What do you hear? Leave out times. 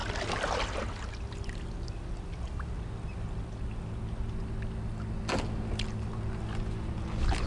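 Clicks and knocks of a spinning rod and reel being handled in a kayak, over a steady low hum.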